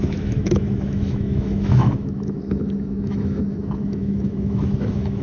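A steady, even engine drone. A few sharp clicks and knocks sound over it, the loudest just before the end.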